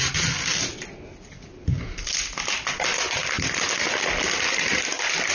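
Plastic wrapper crinkling as the outer layer of a LOL Surprise ball is peeled and torn off by hand. It crackles for about a second, pauses, then crinkles steadily again from about two seconds in until near the end.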